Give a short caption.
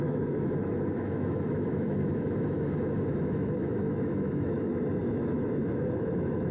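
Antonov An-22's Kuznetsov NK-12MA turboprop engines and their contra-rotating propellers running steadily on the ground, heard from inside the cabin: a loud, even drone with several held tones through it.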